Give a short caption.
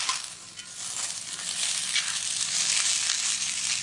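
Noodles sizzling in a large black iron wok as they are tossed and stirred with a long steel ladle.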